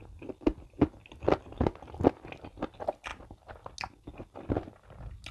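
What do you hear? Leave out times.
Close-miked eating by mouth: a man chewing beef curry and rice, with many quick wet mouth clicks and smacks.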